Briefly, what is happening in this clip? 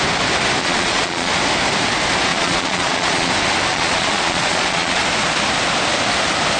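A river in flood, its muddy water rushing over a concrete diversion weir and churning through rapids: a steady, loud rush of water. Wind buffets the microphone now and then.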